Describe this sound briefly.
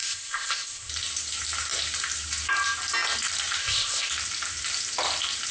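Cumin seeds and a green chilli sizzling in hot oil in a pan, with a steady hiss and scattered crackling pops.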